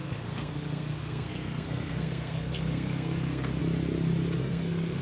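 Low, steady engine hum from a motor vehicle, a little louder about three and a half seconds in, under a constant high-pitched insect drone.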